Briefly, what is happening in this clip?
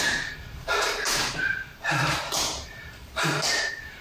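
Sneakers landing on a hard tiled floor during repeated 180-degree jump turns.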